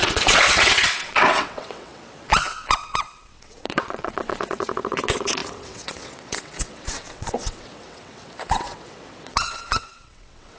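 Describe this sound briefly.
Thin plastic packets crinkling as they are torn open and handled, in three long bursts, with several short high squeaks of plastic rubbing against plastic.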